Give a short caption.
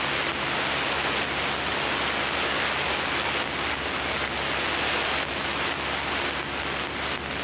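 Inside the cockpit of a Piper PA-17 Vagabond in flight: its Continental A-65 engine and propeller run steadily, a low drone under a loud, even rush of air over the cabin.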